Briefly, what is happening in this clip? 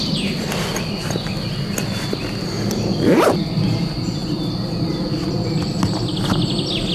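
Camping gear packed by hand into a stuff sack: fabric rustling and handling noises.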